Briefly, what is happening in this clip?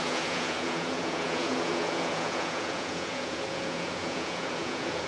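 Airbus A400M's four TP400 turboprop engines running on the ground. The eight-bladed propellers give a loud, steady drone with a thin high whine on top.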